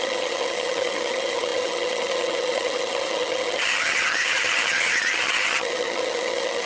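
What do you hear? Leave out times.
Helicopter cabin noise, loud and steady: the drone of the turbine and rotor with a constant whine.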